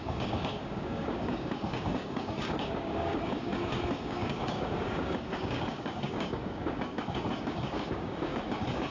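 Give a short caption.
Odakyu Line trains running over a level crossing, wheels clattering over the rail joints, with the crossing's warning bell ringing.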